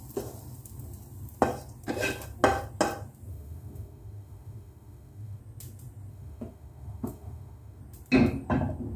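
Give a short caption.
Egg fried rice sizzling and being stirred with a metal spatula in a pan.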